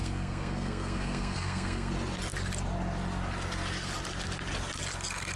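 Hands, arms and clothing rubbing and scraping against the bark of a tree trunk during a barehanded climb, with sharp scratches and clicks coming thicker in the second half. A steady low hum runs underneath.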